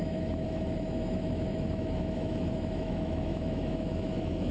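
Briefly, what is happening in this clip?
Helicopter in steady cruise heard from inside the cockpit: a loud, even drone of engine and rotor.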